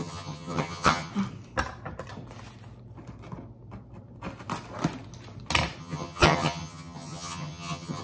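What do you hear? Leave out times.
A taped cardboard shipping box being opened by hand: irregular scraping, tearing and crackling of packing tape and cardboard, with a few louder knocks as the box is handled.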